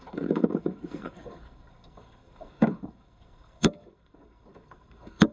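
Needle-nose pliers and a small snail shell clattering and knocking on a hard plastic cooler lid while the shell is being worked at to crack it. A short burst of rattling clatter comes first, then three separate sharp knocks.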